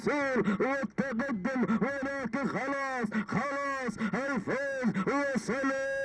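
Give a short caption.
A man's excited race commentary, delivered fast and continuously with rising and falling pitch.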